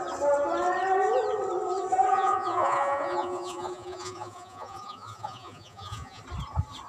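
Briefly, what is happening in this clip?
Roosters crowing in overlapping calls, with small birds chirping.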